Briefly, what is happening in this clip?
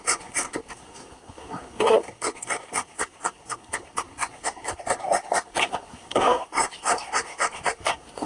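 Large tailor's scissors cutting through cotton cloth.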